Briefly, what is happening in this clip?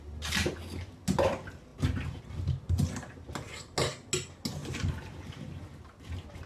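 A metal fork scraping and clinking in a stainless steel stockpot as chopped vegetables are stirred, in scattered short knocks.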